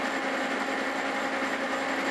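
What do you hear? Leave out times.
Cincinnati horizontal milling machine running steadily as a form cutter climb-mills splines into a 4340 steel axle shaft, throwing chips. It makes an even machine hum with a few held tones over a constant cutting hiss.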